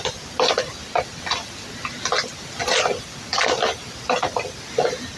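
A fork tapping and scraping against a plastic bowl while a plantain is mashed, in faint irregular clicks a few times a second.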